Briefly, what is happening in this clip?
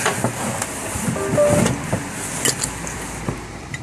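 Irregular clattering, knocks and rustling from someone moving hurriedly past a plastic crate and over dry leaves, with the camera being handled.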